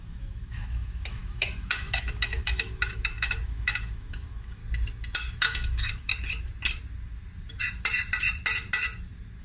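Spoon scraping and clinking against a glass dish as thick egg batter is scraped out into a hot frying pan. The scraping comes in quick runs of clicks, three times.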